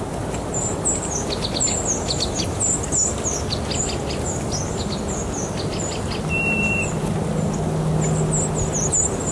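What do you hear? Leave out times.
Dark-eyed juncos foraging on snow give short, very high chip notes, scattered singly and in quick clusters.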